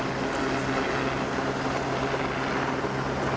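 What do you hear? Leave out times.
Steady, loud engine drone with a constant low hum.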